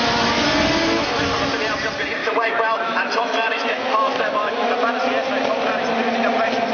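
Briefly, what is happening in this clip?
A pack of 1970s Formula 2 racing cars at full throttle, many engines revving together, their pitches rising and dropping as the cars accelerate and brake.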